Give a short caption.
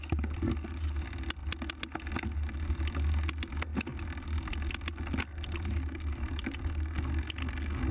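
Wind buffeting the microphone and knobby mountain-bike tyres rumbling over a dirt trail on a fast downhill run.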